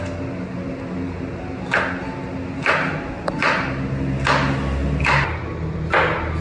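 Kitchen knife chopping on a cutting board: seven sharp chops at a steady pace of about one a second, starting about one and a half seconds in, each with a short ring.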